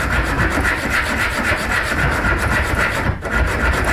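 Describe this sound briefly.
Hacksaw cutting a metal spindle: rasping back-and-forth strokes of the blade on steel.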